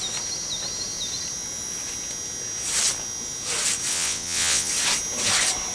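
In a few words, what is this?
sponge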